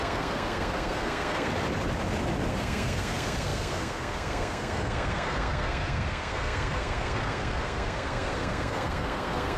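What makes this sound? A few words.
ocean waves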